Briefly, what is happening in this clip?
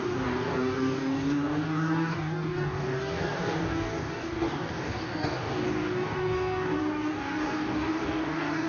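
Race car engines running at speed, their pitch rising and falling as several cars pass one after another.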